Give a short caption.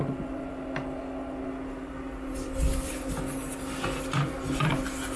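Foam packing sheets and a cardboard insert being handled and pulled out, rustling, with sharp clicks and knocks of hard plastic graded-card slabs.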